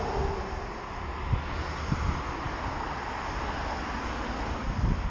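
Wind rushing over the camera microphone while riding a bicycle, mixed with the steady noise of car traffic passing on the road alongside. The wind buffets harder in low thumps near the end.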